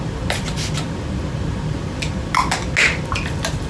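Light plastic clicks from handling body mist bottles and caps: a few faint ticks early, then a short knock and one sharp, loud click about three seconds in.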